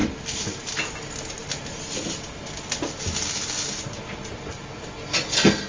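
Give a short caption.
Kitchen clatter: about a dozen scattered clinks and knocks of cookware and utensils over a faint steady hiss.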